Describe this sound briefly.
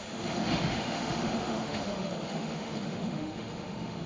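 Drivetrain of a 1/10-scale RC crawler on an Axial SCX10 III chassis.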